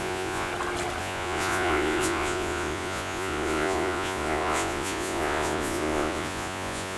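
Busy city street ambience: a steady low traffic rumble under a held engine hum, with a murmur of voices.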